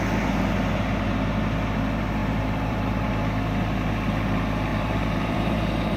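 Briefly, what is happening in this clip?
Kubota mini excavator's diesel engine running steadily, an even, unbroken hum.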